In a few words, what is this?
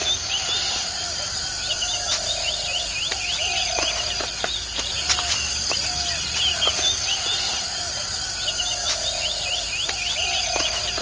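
birds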